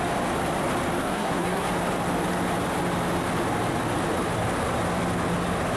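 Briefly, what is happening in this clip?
Amtrak Pacific Surfliner bilevel passenger cars rolling past close by as the train pulls out: a loud, steady rolling noise of wheels on rail, with a faint steady hum under it.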